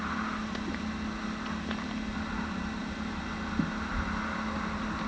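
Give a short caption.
Conrail diesel locomotives approaching in dynamic braking as the train drifts downgrade.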